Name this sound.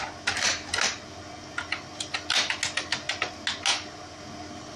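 computer keyboard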